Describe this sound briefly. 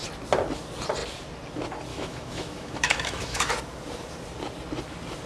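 Scattered clinks and knocks of tableware while eating: chopsticks and a bowl, with a few faint taps.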